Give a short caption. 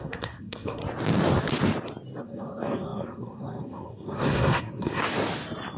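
Rustling and scuffing of bed sheets and a blanket as a small white puppy scrambles and paws about on a bed, in irregular bursts.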